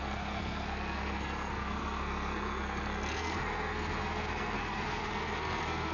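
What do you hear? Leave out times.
Sonalika tractor's diesel engine running under load while it pulls a rotavator through the soil.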